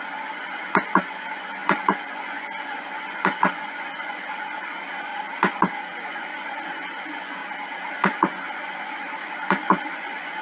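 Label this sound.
computer mouse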